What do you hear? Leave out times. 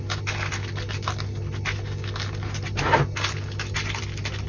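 Baking paper crinkling and rustling faintly as a baked carrot-and-egg omelette sheet is peeled off it with a silicone spatula.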